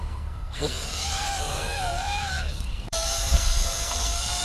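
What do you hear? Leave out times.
JJRC Tarantula X6 (H16) quadcopter's motors and propellers whining overhead, the pitch wavering up and down as the drone drifts and fails to hold itself steady, a fault the owner puts down to a defective receiver board.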